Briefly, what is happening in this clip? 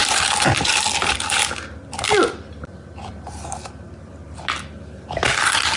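Pringles crisps being crushed under a shark hand puppet's jaws on a plastic plate: crackling and crunching with sharp snaps as the chips break. It comes in three bouts.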